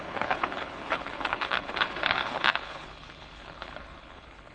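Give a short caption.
Nerve impulses from a locust's DCMD neuron, amplified through a loudspeaker as a crackle of sharp clicks.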